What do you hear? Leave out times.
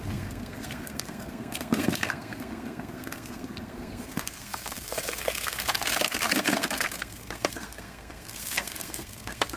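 Hot persimmon juice and mash scooped with a metal mug and poured, splashing into metal basins.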